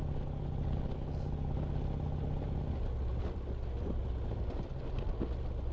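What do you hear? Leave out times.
Harley-Davidson Street Glide's V-twin engine running while riding, with road noise.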